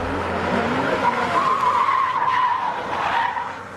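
A car cornering hard through a tight tarmac hairpin, its tyres squealing for about two seconds under the engine's rising and falling note, then fading as it drives away.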